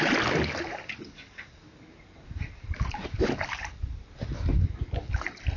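A hooked fish thrashing at the water's surface beside a boat. There is a loud splash right at the start, then a short lull, then irregular splashing and sloshing with dull thuds.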